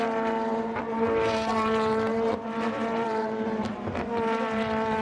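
Super GT race car engines running at high revs as the cars pass through the corner, a steady engine note that breaks briefly about two and a half seconds in and again near four seconds.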